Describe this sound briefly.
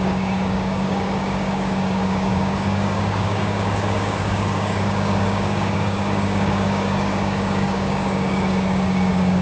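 Freshly rebuilt Ford 300 cubic-inch (4.9 L) inline-six in a Ford F-series pickup running steadily on its first start, its pitch shifting slightly a couple of times.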